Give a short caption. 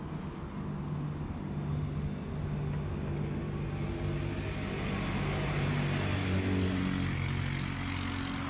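Road traffic.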